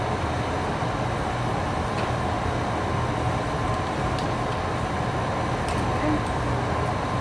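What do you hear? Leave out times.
Wall-mounted air conditioner running: a steady hum and rush of air.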